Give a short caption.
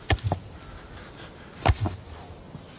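A football being volleyed back and forth between two players.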